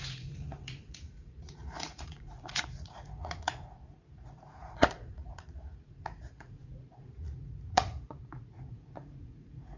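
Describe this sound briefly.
Hands handling a small plastic toy kitchen playset: light plastic clicks, taps and rustling as it is turned and its cabinet door is worked.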